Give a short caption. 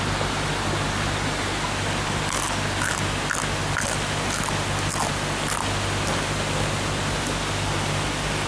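Steady rushing of a small waterfall spilling over a stepped weir.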